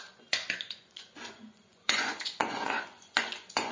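Steel spoon clicking and knocking against a kadai while stirring dals in hot oil for a tempering, with a faint sizzle underneath. The knocks come as a series of sharp strokes, sparser at first and louder from about two seconds in.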